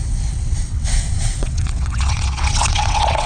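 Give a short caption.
Water poured in a thin stream into a stainless steel tumbler of instant coffee.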